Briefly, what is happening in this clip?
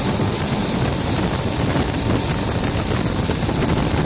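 Rover Jet 1 recreation's gas turbine engine running at speed.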